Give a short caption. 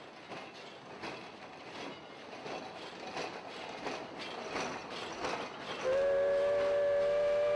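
Narrow-gauge steam train rolling closer, its wheels and cars clicking and clattering more loudly as it nears.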